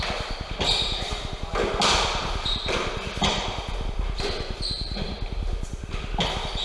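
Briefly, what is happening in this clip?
A fives rally.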